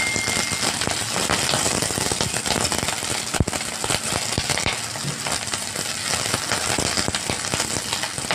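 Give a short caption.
Green chillies sizzling as they fry in hot oil in a nonstick pan, with the spatula tapping and scraping as they are turned.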